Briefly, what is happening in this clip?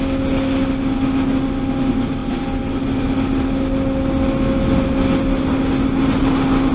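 Automatic car wash machinery running with a steady hum and a wash of noise, heard muffled from inside the car.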